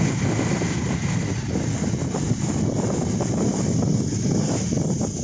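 Motorcycle running along at steady road speed, its engine rumbling with wind buffeting the microphone.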